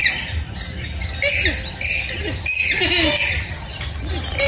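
Wetland birds calling, short chirps and falling whistled notes in clusters about every second, over a steady high-pitched insect drone.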